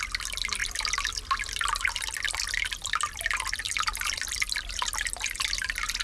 Kupiškis, Lithuania, stramlet
stramlet at the hillfort
Panevėžio apskritis, Lietuva, September 2022